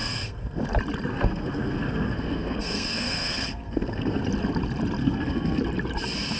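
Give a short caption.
Scuba diver breathing through a regulator underwater.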